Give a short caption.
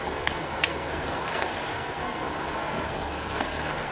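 Steady rush of river water along a gravel bank.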